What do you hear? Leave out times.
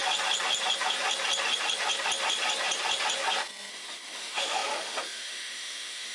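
A large twist drill in a belt-driven drill press, powered by a washing-machine motor, cutting through steel plate with a loud, dense, rhythmic chatter.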